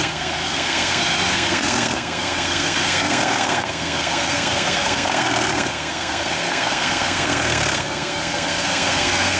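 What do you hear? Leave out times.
Truck-mounted wood chipper running under load, chewing through logs fed into its toothed feed rollers by the crane.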